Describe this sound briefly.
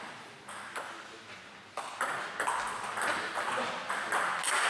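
Table tennis rally: the celluloid/plastic ball clicking off rubber-faced rackets and bouncing on the table top in quick, irregular ticks.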